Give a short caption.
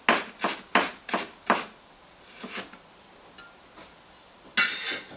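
Chinese cleaver slicing ginger on a wooden cutting board.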